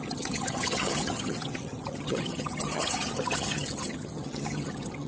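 Shallow seawater lapping and splashing against the rocky shore edge, an uneven wash of small trickles and splashes.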